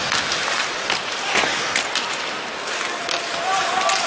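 Ice hockey arena ambience during play: a steady crowd murmur with scattered sharp clicks and knocks of sticks on the puck and skates on the ice.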